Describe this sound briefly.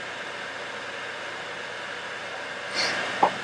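Compaq Evo N1020v laptop's cooling fan running with a faint steady hiss, working hard to cool the laptop's hot-running desktop Pentium 4 (2.4 GHz Northwood) processor.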